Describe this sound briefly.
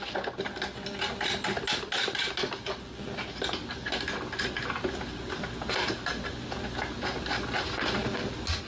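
Irregular metallic clicks and taps, in clusters, from hands and tools working on the metal parts of a small portable generator engine being reassembled.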